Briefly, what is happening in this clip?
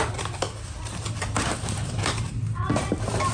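Cardboard boxes being handled: slid against each other and lifted out of a packed bag, with scattered light knocks and scrapes.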